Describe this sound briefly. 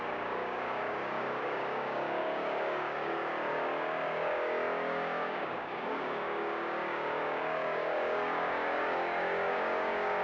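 Motorcycle engine running hard under load on an inertia dyno, spinning up the heavy dyno wheel. The engine note climbs gradually and grows louder.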